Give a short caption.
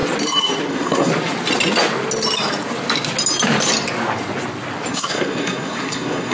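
Small glass vessels clinking and knocking against one another and the tabletop as they are handled, in a string of irregular short clinks.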